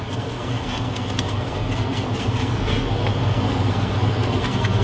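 Steady low hum of a household furnace running, with faint scratching from a paintbrush being scrubbed and wiped on a paper towel.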